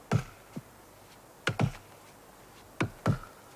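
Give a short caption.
Axes chopping into standing pine trunks.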